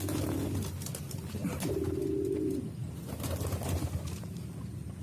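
Domestic pigeons cooing, two rolling coos about a second each, one at the start and one about one and a half seconds in, with a few sharp clicks and knocks between them.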